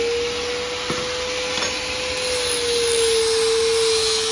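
Electric angle grinder running continuously against a metal exhaust pipe: a steady motor whine over a harsh grinding hiss. Its pitch rises a little about a second in, then sags back about two and a half seconds in.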